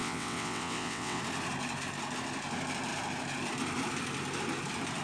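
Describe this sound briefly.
Compact tractor engine running steadily under load as its rear-mounted rotary tiller churns soil and dry grass. A high whine wavers up and down in pitch over the engine noise.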